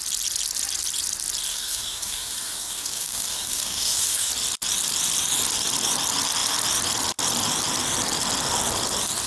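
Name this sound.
garden hose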